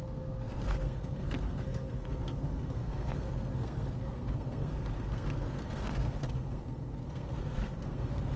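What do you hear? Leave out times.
Car driving along a rough gravel track, heard from inside the cabin.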